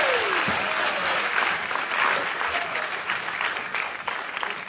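Audience applauding and cheering, with one falling whoop in the first second; the clapping fades steadily away.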